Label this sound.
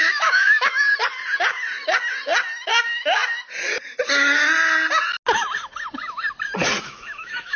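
laughter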